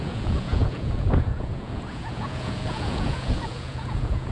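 Wind buffeting the action camera's microphone while water rushes and splashes past an inflatable banana boat being towed at speed.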